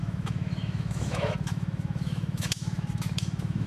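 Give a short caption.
A steady low mechanical hum with a fast, even pulse, like a small machine running, with scattered light clicks and a few short high chirps over it.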